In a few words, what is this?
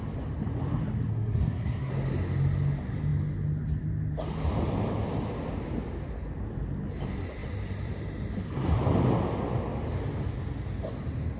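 breathing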